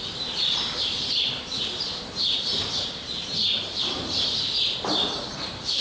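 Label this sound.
cow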